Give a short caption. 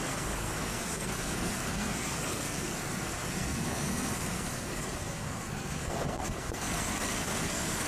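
Steady wash of traffic noise from vehicles wading through a flooded road, mixed with the hiss of moving floodwater.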